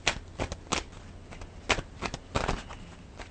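A tarot card deck being shuffled by hand: the cards tap and snap against each other in a few sharp, irregularly spaced clicks.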